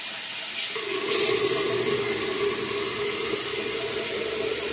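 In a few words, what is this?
faucet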